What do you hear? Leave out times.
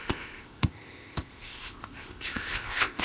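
Hands handling and turning a Baader Hyperion eyepiece.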